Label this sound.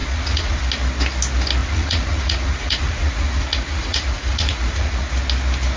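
hex driver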